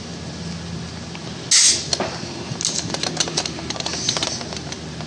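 A short hiss about one and a half seconds in, as the pressure is let off the compression gauge, followed by light scattered metallic clicks of the gauge hose and its fitting being handled at the outboard's spark plug hole.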